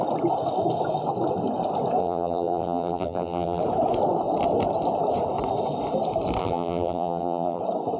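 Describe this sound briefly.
Underwater sound heard through a camera's housing: a steady muffled rush of water.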